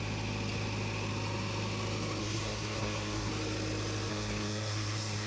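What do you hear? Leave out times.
JCB 3DX backhoe loader's diesel engine running steadily under load as it works its backhoe.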